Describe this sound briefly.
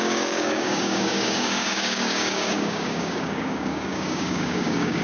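A pack of pure stock dirt-track race cars running hard in a heat race.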